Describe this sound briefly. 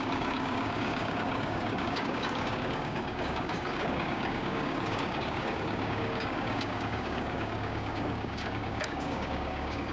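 Diesel engine of a wheeled farm tractor with a front loader running.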